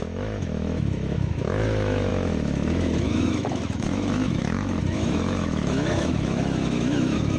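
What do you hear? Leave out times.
Suzuki RM250 two-stroke dirt bike engine revving up and down over and over as the rider works the throttle, with scattered knocks from the bike over rough ground.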